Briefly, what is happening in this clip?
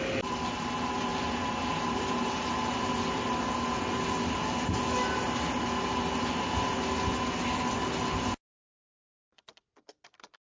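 Mazak Integrex 40 CNC turning center running under power.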